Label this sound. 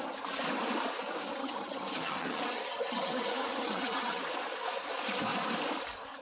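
stream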